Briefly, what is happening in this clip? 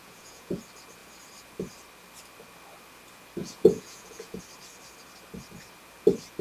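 Dry-erase marker writing on a whiteboard, in a string of short, irregular strokes with brief pauses between them.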